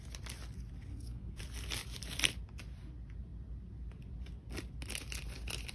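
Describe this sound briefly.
A plastic wrapper crinkled and torn by hand, dense and crackly through most of the first two-thirds.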